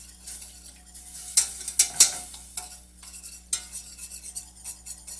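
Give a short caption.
Wire whisk stirring milk into a butter-flour roux in a stainless steel saucepan, with irregular clinks and scrapes against the pan and a light sizzle.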